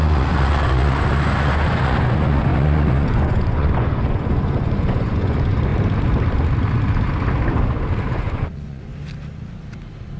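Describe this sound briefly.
Single-cylinder motorcycle at road speed, engine running under a steady rush of wind on the microphone.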